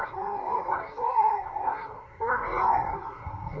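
A young child's high-pitched, wavering vocalizing, drawn out in two long stretches rather than broken into words.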